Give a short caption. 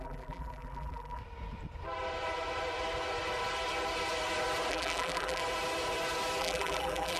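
Union Pacific freight locomotive's air horn sounding for a grade crossing.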